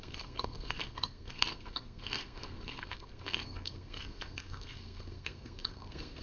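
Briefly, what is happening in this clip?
Close-miked biting and chewing of crispy roast pork skin (pernil).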